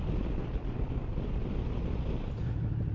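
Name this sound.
motorcycle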